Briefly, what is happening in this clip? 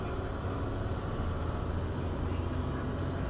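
Peterbilt semi truck's diesel engine running steadily with a low rumble.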